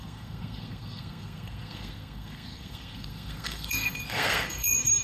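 A cow blows one short breath close to the microphone about four seconds in, the loudest moment, while a high, steady chime-like ringing sounds for about a second and a half. A low rumble of wind on the microphone runs underneath.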